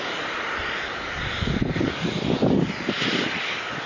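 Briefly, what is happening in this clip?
Steady hiss of a lance-type snowmaking gun blasting mist.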